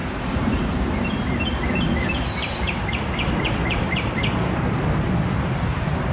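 Steady low outdoor rumble, with a small bird singing a quick run of repeated short notes, about four a second, from about one to four seconds in.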